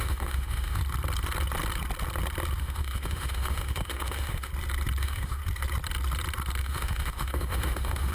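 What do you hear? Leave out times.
Mountain bike rattling and clattering over a rocky dirt trail, heard from a camera mounted on the bike, with a steady low rumble of wind buffeting the microphone. Small knocks come thick and fast throughout.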